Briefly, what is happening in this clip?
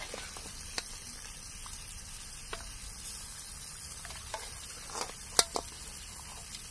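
Cow legs sizzling in a clay pot over a wood fire, with a metal spoon scraping and clinking as it stirs them.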